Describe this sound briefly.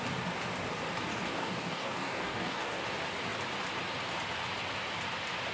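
H0 scale model trains running, their small metal wheels rolling over the track with a steady, even rattling hiss as a tank-wagon freight train passes close by.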